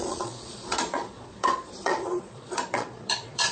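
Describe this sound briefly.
Slotted spatula scraping and knocking against a kadai as fried raisins are scooped out of hot ghee, about nine sharp knocks scattered through, over a faint sizzle of the ghee.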